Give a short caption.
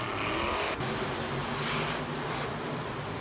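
Monster trucks' supercharged V8 engines running hard and revving across a dirt arena, loud and continuous, the pitch rising and falling as the trucks accelerate and let off.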